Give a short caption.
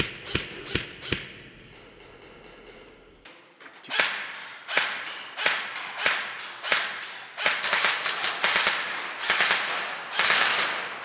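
Airsoft guns firing in a concrete indoor hall.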